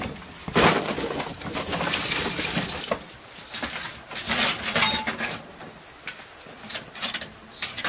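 Dry branches and twigs rattling, scraping and snapping as they are pulled from a pile and pushed into a clay tandoor pit, in a run of sharp irregular cracks with the loudest about half a second in.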